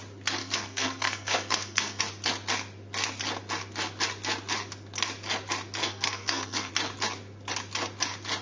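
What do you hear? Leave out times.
Hand-twisted pepper mill grinding peppercorns.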